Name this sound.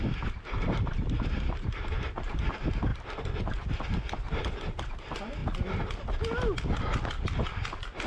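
footsteps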